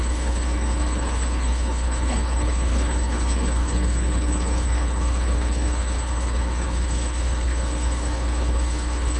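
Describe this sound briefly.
Steady electrical mains hum, a low buzz made of many even tones that does not change.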